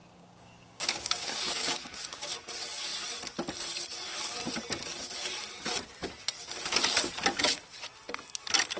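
Drawknife scraping bark off a green spruce log in repeated, irregular rasping strokes, starting about a second in. Before that, only quiet outdoor background with a faint low hum.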